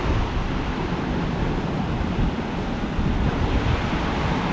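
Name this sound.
ocean waves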